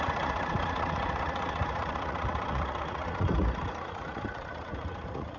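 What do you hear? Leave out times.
Detroit Diesel engine of a 1994 International 9200 tractor truck idling steadily, its sound swelling and fading as the listener moves around the truck.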